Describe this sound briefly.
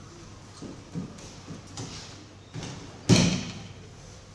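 Aikido breakfalls.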